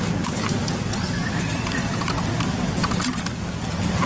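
Three short sharp clicks over a steady low background hum, the loudest a little past three seconds in.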